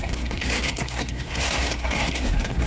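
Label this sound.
plastic wrapping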